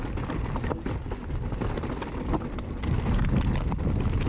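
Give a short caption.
Electric mountain bike ridden over rough, stony trail: tyres crunching over stones and the bike rattling with many small knocks, with wind rumbling on the microphone.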